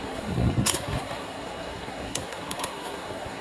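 Handling noise and small metal clicks as the parts of a vintage Frigidaire bellows cold control are fitted together by hand. There is a bump and a sharp click about half a second in, then a few faint ticks.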